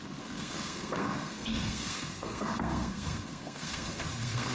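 Rustling and scraping handling noise with a few sharp knocks, the loudest about a second and a half and nearly three seconds in.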